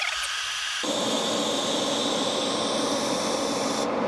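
A steady rushing noise that turns abruptly louder and fuller about a second in and loses its high hiss near the end.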